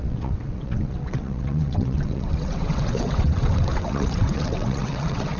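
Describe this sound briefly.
Water rushing and splashing along the hull of a 12-foot aluminum boat under way behind a Minn Kota Endura electric trolling motor, with wind buffeting the microphone.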